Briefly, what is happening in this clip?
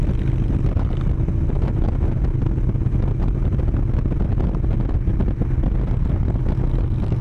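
Harley-Davidson touring motorcycle's V-twin cruising at a steady highway speed: a loud, steady low engine drone mixed with wind and road rush.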